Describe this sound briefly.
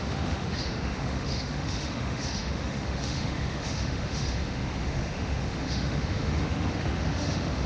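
Steady low outdoor rumble.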